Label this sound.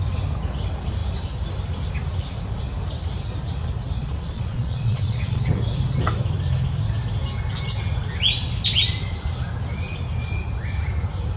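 bird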